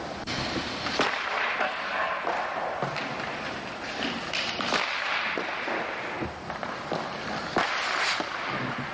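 Ice hockey slap shots: three loud cracks of the stick striking the ice and puck, about three seconds apart, with fainter knocks between them.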